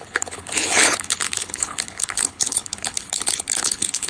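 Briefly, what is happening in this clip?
Thin plastic film wrapper of a cookie tube crinkling and tearing as it is peeled open by hand.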